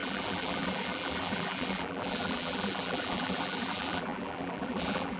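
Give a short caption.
Homemade robot car's small electric drive motors whirring as it is driven by radio remote. The whir cuts out and starts again several times as the joystick is moved.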